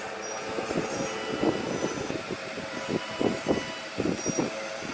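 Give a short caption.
Long plastic cable tubes rattling and rustling against each other as a bundle is sorted by hand, with a few separate clicks in between.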